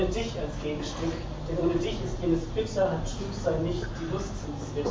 The fourth synergeitic symposium this year held at DER KANAL. Here we can present, alas, but one of the plentiful literary fruit: Niklas is reading out a letter from Rudyard Kipling to Bud Spencer, taken from the abundant correspondence of these two modern heros.
Berlin, Germany, 22 August 2010